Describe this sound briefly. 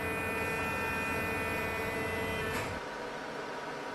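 Medical linear accelerator (LINAC) humming steadily with several fine whining tones as its gantry moves around the couch.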